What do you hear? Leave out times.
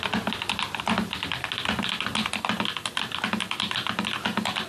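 Steady, fast typing on a Royal Kludge RK68 mechanical keyboard fitted with KTT Red Wine linear switches lubed with Krytox 205g0, a dense run of keystrokes.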